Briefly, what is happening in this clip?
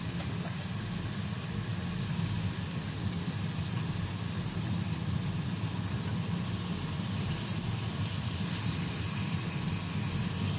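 Thinly sliced beef sizzling steadily in hot oil in a nonstick frying pan as it is turned with chopsticks, with a steady low hum underneath.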